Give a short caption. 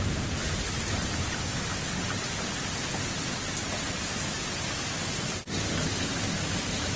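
Heavy thunderstorm rain pouring steadily.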